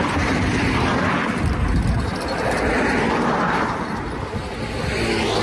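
Road vehicles passing one after another, three of them each swelling and fading, the last rising in pitch as it goes by.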